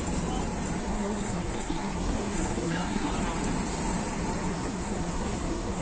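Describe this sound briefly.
Steady drone of a Volvo B11R coach's inline-six diesel engine and road noise, heard from inside the driver's cab at highway speed.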